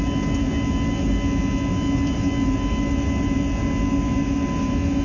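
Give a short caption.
Jet airliner engines heard from inside the passenger cabin during the climb after takeoff.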